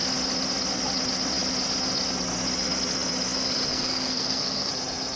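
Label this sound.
backhoe loader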